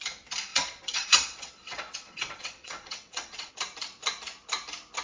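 Hydraulic bottle jack in a shop press being pumped by its lever handle: a rapid, uneven run of metallic clicks and rattles, several a second, as the press closes down on the work.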